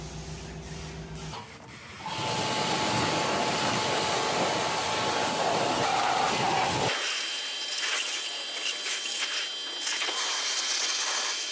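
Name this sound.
pressure washer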